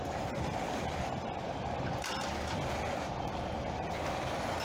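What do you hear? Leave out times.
Cruiser skateboard wheels rolling downhill over a concrete road surface: a steady rumble with a few sharp clacks as the wheels cross joints and bumps.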